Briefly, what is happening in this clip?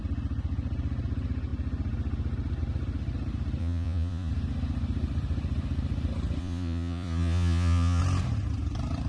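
Yamaha ATV's single-cylinder four-stroke engine.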